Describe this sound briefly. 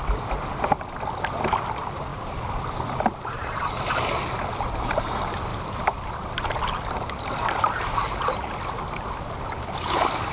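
Open-ocean water sloshing and lapping around a sit-on-top kayak's hull, with wind on the microphone and a few small knocks.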